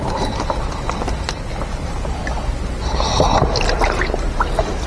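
Shallow stream water gurgling and sloshing around a person wading through it, with scattered small clicks and knocks; a sharp click about one and a half seconds in.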